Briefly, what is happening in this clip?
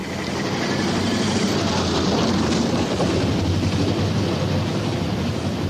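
Vintage open-top car's engine running as the car drives over cobblestones, with a rattling tyre rumble.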